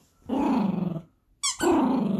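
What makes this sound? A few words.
dog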